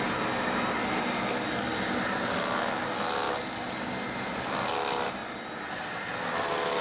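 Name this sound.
vacuum cleaner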